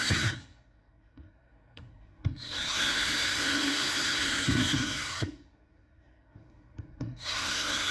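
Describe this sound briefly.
Power screwdriver driving screws into a plastic tool housing.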